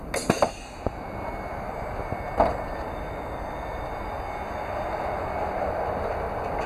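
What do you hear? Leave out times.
Steady running noise of a TGV EuroDuplex double-deck high-speed train in motion, heard from its vestibule and gangway.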